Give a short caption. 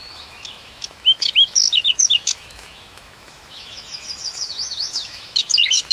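Whinchat singing.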